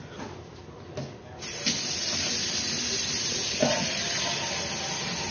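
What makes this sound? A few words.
water tap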